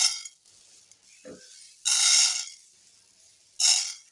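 Whole green gram (moong) poured from a plate into a hot, dry pan for dry roasting, the grains hitting and scattering across the pan. It comes in three bursts: a long one at the start, another near the middle and a short one near the end, with a single soft knock about one and a half seconds in.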